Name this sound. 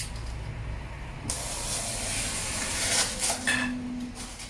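rustling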